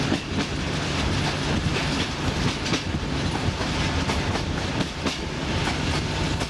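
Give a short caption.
Passenger train running along jointed track, heard from an open coach window: wheels clicking over the rail joints over a steady rumble of the running gear, with the low hum of the LDH diesel-hydraulic locomotive's engine ahead.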